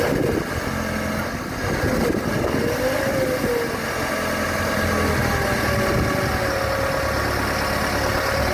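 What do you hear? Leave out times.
Manitou MT1440 telehandler's diesel engine running and being revved up and down again and again in short blips, with a few sharp knocks in between.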